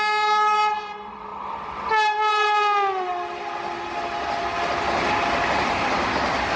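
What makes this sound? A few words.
train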